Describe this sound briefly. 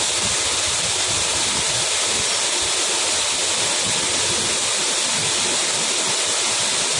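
Waterfall with several streams pouring down a rock face into pools: a steady, even rush of falling water, more hiss than rumble.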